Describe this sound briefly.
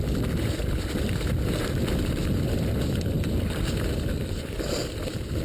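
Mountain bike riding fast down a rough dirt trail: a continuous low rumble of tyres, suspension and wind buffeting the microphone, rising and falling with the terrain, with scattered clicks and knocks as the bike goes over rocks and roots.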